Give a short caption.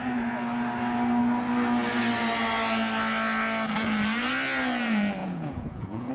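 Citroën AX hill-climb race car driven hard up a mountain road, its engine note loud and repeatedly rising and falling as it climbs and drops through the revs.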